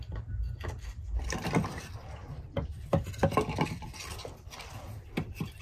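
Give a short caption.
Scattered knocks, taps and scrapes of food-preparation work: utensils and food being handled, at an irregular pace.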